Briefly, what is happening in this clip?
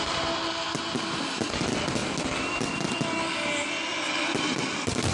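Aerial fireworks shells bursting one after another in a string of sharp bangs and crackling pops.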